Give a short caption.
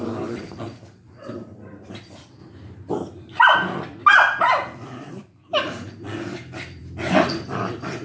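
Two Lhasa Apsos tussling, growling steadily with short, sharp barks and yaps breaking out in clusters.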